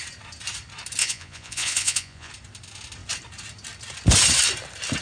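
A person falling flat onto their back on a trampoline bed from a handstand: a sudden loud thump with a clinking rattle about four seconds in, then a smaller bounce. Before it, a few light taps and rustles on the mat.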